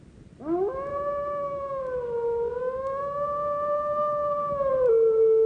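A long howl: a single voice glides up about half a second in, holds a slightly wavering note for about four seconds, then steps down to a lower held note.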